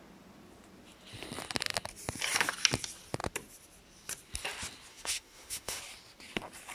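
Sheets of paper being handled and shifted, rustling in an irregular run of short crackles and taps that starts about half a second in and thins out near the end.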